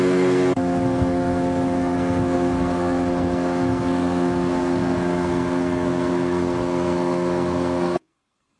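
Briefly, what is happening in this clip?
Fireworks.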